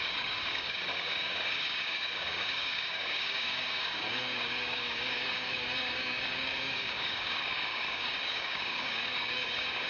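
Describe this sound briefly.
500cc open-class micro sprint car's engine running hard at racing speed, heard on board over loud wind rush.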